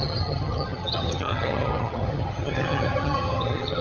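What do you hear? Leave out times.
Basketball being dribbled on a hardwood gym floor during live play, mixed with indistinct shouts from players and spectators.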